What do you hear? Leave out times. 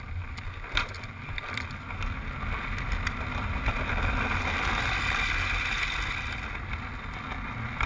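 Homemade drift trike rolling and sliding downhill on asphalt: the hiss and scrape of its PVC-sleeved lawnmower wheels on the road, under a low rumble of wind on the helmet camera's microphone.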